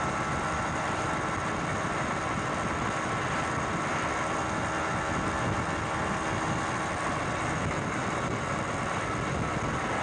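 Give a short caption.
Engine of the vehicle carrying the camera, running steadily at an even cruising speed, heard from on board with wind and road noise.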